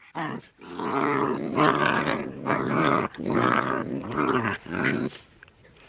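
Alaskan husky puppies growling at each other as they play-fight, in a run of about half a dozen growls with short breaks, stopping near the end.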